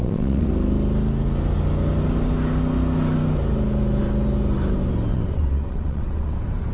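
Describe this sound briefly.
Boosted 408 LS V8 in a Ford Thunderbird accelerating under throttle, heard from inside the cabin.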